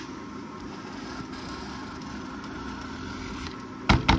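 A steady low hum, then near the end four quick, loud scratching strokes of a pen on a cardboard checklist taped to a truck door, as an item is crossed off.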